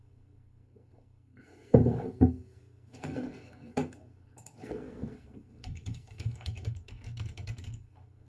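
Typing on a computer keyboard in irregular runs of clicks, after a thump about two seconds in.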